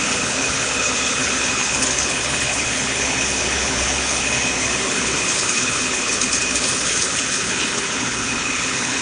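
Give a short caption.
Dyson ball upright vacuum (a DC41 fitted with a DC65 Animal Complete cyclone pack and cleaner head) running steadily over carpet, a constant rush of suction with a high whine. Scattered little crunches and clicks as bits of rock salt are sucked up.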